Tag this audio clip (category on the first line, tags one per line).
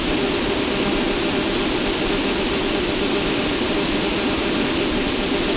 Soundscapes > Nature
sound-installation
natural-soundscape
soundscape
nature
weather-data
modified-soundscape
alice-holt-forest
raspberry-pi
data-to-sound
phenological-recording
field-recording
Dendrophone
artistic-intervention